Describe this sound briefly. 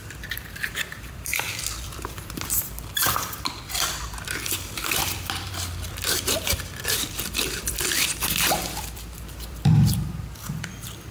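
Glitter slime worked by hand as it is squeezed out of a plastic tube and stretched: irregular sticky clicks and crackles.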